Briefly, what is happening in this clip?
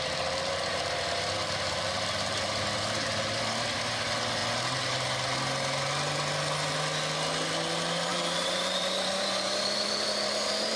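Light limited super stock pulling tractor's turbocharged diesel engine running steadily while hooked to the sled.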